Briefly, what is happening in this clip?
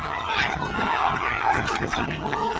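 Several men's voices shouting and calling over one another on an open football pitch, overlapping players' calls rather than one clear speaker.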